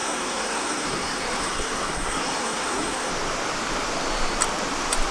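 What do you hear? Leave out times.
Small wood campfire crackling, with a few sharp pops.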